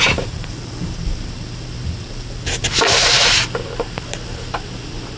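Near-quiet mechanical handling: faint clicks from a Chandler 406RB-1 sewing machine's rotary hook and bobbin-case mechanism as it is turned slowly by hand, with a brief soft hiss about two and a half seconds in.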